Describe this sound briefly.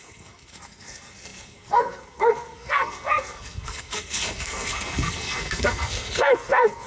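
Giant schnauzer barking in short bursts.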